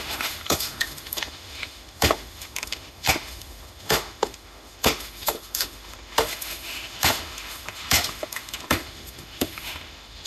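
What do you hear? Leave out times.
A hand axe chopping wood on a stump.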